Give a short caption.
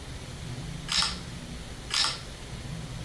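Three short smartphone camera shutter clicks.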